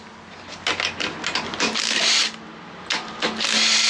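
Cordless impact driver hammering in three short bursts as it backs off the rocker arm bolts on a Ford small-block V8's cylinder heads, taking the tension off the roller-cam valve train. Short clicks come between the bursts.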